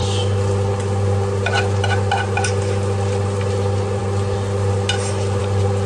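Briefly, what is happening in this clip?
Food frying and sizzling in a pan on the stove, over a steady low hum, with a few sharp clinks of a utensil against the cookware.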